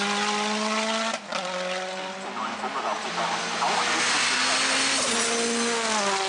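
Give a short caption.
Ford Escort WRC rally car's turbocharged four-cylinder engine revving hard through the gears as it drives past, the pitch climbing and dropping again and again at each gear change.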